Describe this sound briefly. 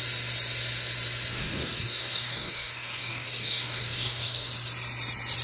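Brazing torch flame hissing steadily as it heats a copper refrigerant-line joint, with a high steady tone in the hiss and a low steady hum underneath.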